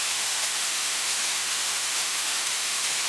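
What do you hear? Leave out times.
Soft, steady rain: an even hiss of rainfall with faint scattered drop ticks, from a recorded rain ambience track.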